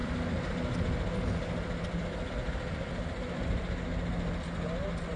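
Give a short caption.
Walt Disney World Mark VI monorail train running along its elevated beamway.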